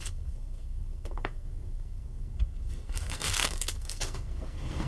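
A brief crinkling rustle of handled packaging or paper about three seconds in, after a few light clicks and taps.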